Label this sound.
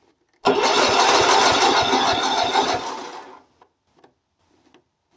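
engine starter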